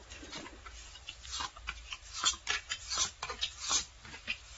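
Tarot cards being laid down one after another on a cloth-covered table: a quick run of faint card flicks and soft clicks.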